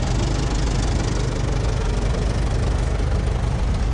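Antique tractor engines running steadily at an even speed: a loud, unbroken low rumble.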